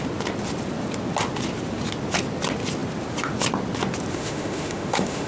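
A deck of tarot cards shuffled by hand, packets dropped from one hand onto the other: faint, irregularly spaced card clicks and slides.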